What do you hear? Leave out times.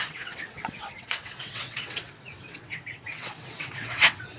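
A hand mixing soaked roti pieces with chicken feed in an aluminium pot, making small rustling, squelching clicks.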